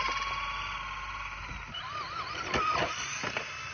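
Small electric motors of toy RC cars whining, the pitch rising and wavering up and down as they are driven. Sharp knocks right at the start and about three seconds in, the second the loudest, as the cars bump into each other.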